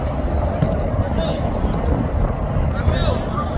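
Outdoor ambience of a training pitch: a steady low rumble, most likely wind on the microphone, with a few faint distant calls from players on the field.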